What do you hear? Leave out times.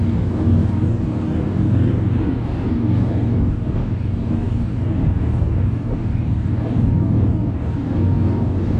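Motorboat under way at speed: a steady low engine hum under the rush and splash of water against the hull, with wind buffeting the microphone.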